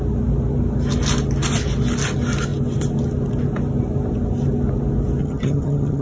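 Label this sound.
handling noise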